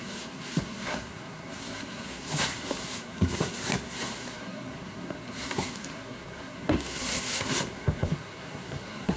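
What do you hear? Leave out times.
Plastic wrapping and paper stuffing rustling and crinkling as leather sneakers are handled in a cardboard shoebox, with scattered light knocks and scrapes.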